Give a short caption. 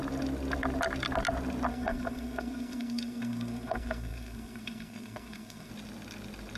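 Underwater recording of a distant motorboat's engine whine.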